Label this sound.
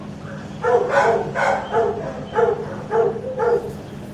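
dog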